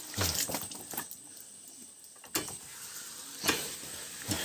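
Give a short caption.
Rubber sheet rolling machine's grooved steel rollers turning as a wet natural-rubber sheet is pressed through them.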